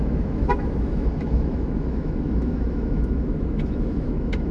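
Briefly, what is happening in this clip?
Steady low hum of traffic and outdoor ambience coming in through open car windows, with a faint steady high tone through most of it and a few small clicks.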